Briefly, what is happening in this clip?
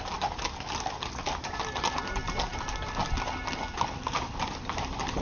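Many horses walking in procession on cobblestones: a steady stream of overlapping hoof clip-clops.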